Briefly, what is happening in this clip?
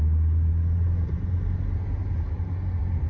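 Inside a moving car's cabin: a loud, steady low rumble of engine and tyre noise while cruising along a highway.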